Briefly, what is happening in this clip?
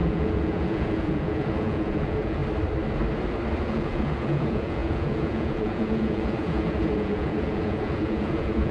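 Side-by-side UTV engine running steadily at low speed, with a low rumble from the tyres rolling over rough ground, inside a rock mine tunnel.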